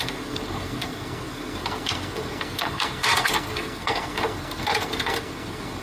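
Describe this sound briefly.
Irregular clicks, taps and light rattles of sheet metal and plastic as a graphics card's low-profile bracket is worked into the expansion slot of a small form factor PC case and latched. The clicks are thickest in the first two-thirds.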